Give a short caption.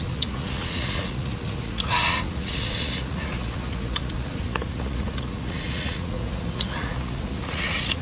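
Short bursts of crisp crunching and rustling, four or so, with small clicks between them, as lettuce leaves are handled, torn and chewed. Under it runs a steady, loud low rumble.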